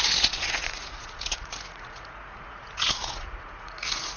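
Instant noodles being slurped and eaten: a long loud slurp at the start, then shorter slurps about one and a half, three and four seconds in.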